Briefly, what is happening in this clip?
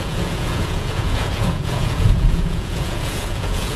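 Heavy downpour on a car moving at speed, heard from inside the cabin: a steady rush of rain on the glass and body mixed with wet road and wind noise.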